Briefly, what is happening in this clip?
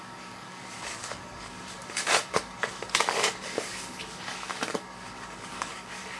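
Paper and plastic packaging rustling and crinkling as a mail package of trading cards is handled and opened.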